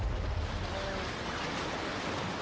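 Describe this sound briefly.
Fast, muddy river water rushing through rapids: a steady churning noise.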